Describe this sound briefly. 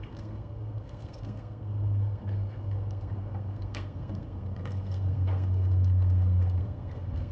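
A pineapple green-cheek conure's beak and claws clicking on a wooden branch perch: scattered small ticks.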